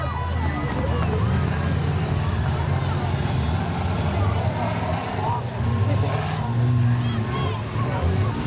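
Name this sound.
bus engine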